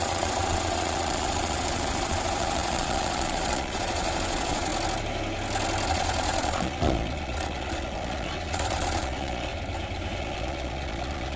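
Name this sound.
engine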